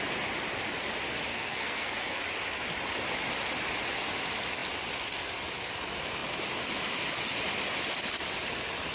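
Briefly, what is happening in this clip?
Surf washing steadily onto a sandy beach, an even rushing noise.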